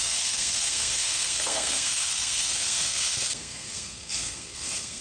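Grated carrot frying in hot ghee in a stainless steel kadhai, sizzling steadily while a spatula stirs and tosses it. The sizzle drops sharply and becomes quieter about three and a half seconds in.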